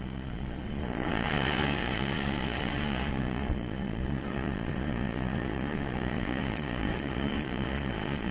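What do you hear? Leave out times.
Hair-cutting scissors snipping in two quick runs of light, crisp clicks over a steady background hum.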